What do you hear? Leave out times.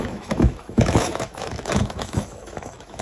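Large quilted leather handbag being handled while a laptop is pushed inside it: irregular rustling and creasing of the stiff leather, with scattered light knocks and clicks.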